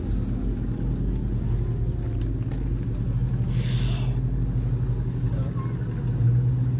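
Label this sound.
car engine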